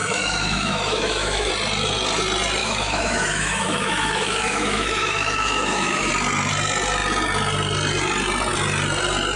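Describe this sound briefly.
Tractor's diesel engine running steadily under load, with a constant rattle.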